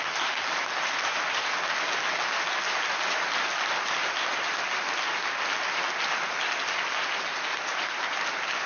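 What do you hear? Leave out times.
Large audience applauding steadily at length.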